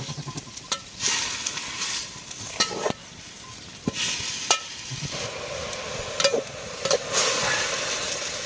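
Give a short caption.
Greens frying and sizzling in a pan, stirred with a spoon that scrapes and knocks against the pan.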